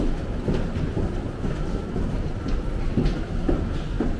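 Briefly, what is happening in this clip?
Footsteps and rolling suitcase wheels on a walkway floor: a continuous low rumble with an irregular clatter of steps and wheel bumps.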